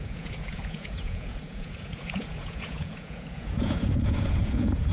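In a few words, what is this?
wind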